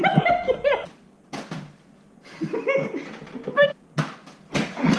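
People laughing and making short vocal sounds, with a few sharp knocks in between.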